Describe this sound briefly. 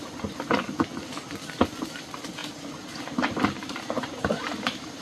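Bamboo stalks and branches creaking and snapping with sharp clicks as a man climbs.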